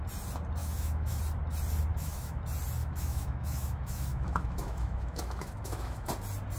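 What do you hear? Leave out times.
Aerosol spray can of Rust-Oleum gloss protective enamel spraying paint onto a riding-mower hood, a continuous steady hiss.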